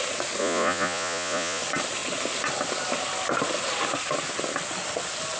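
Potato pieces sizzling as they fry in hot oil in a metal pan, with a metal spatula scraping and clinking against the pan as they are turned; the loudest scrape comes about two-thirds of the way in.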